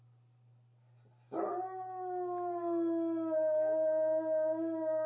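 A dog's single long howl, beginning about one and a half seconds in and held at a nearly steady pitch that sags slightly lower. A faint steady low hum lies underneath.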